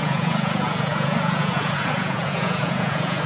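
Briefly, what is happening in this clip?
Steady outdoor background noise, an even hiss over a low hum.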